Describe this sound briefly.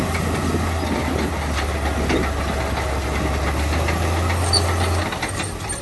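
Heavy earthmoving machine's diesel engine running hard under load.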